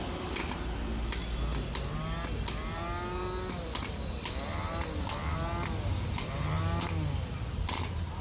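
Sharp metal clicks and taps, a dozen or so at uneven intervals, as the parts of a Maruti Suzuki Alto 800 starter motor are handled and fitted together. Behind them are a steady low hum and a faint sound that rises and falls about five times.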